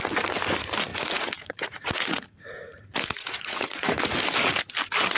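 Loud crinkling and scraping of a phone's microphone rubbing against cloth and brush as the phone is handled. It comes in two long stretches with a short break about two seconds in.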